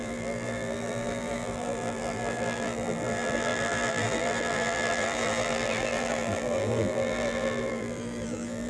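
Hydraulic pump of a radio-controlled model Cat 5110B excavator whining steadily as the machine digs and swings, getting louder in the middle and easing off near the end.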